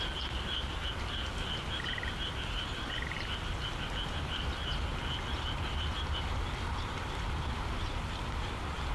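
A frog in a flooded rice paddy calling in a fast run of repeated croaks that stops about two-thirds of the way through, with a second, shorter call twice early on. A steady hiss of rain runs underneath.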